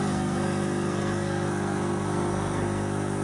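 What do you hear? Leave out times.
Whirlpool espresso machine's pump running with a steady hum while it pushes hot water through the ground coffee and brews into the cup.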